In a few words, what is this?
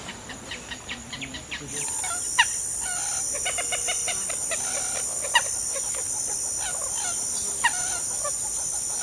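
insects and birds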